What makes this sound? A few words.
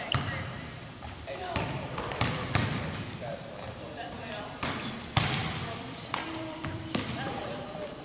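basketball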